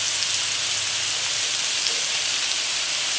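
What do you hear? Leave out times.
Flour-coated banana stem strips deep-frying in hot oil in a wok, a steady sizzle with scattered crackling pops.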